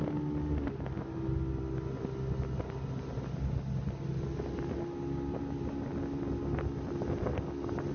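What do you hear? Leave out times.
Motorboat engine running under way, its speed stepping up and down a few times, with wind buffeting the microphone and scattered short knocks.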